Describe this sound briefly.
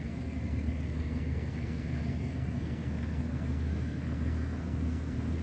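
Diesel passenger train running, heard from a carriage window.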